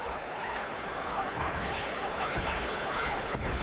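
Boxing-arena crowd noise: a dense hum of many voices. A few dull low thuds come in the second half.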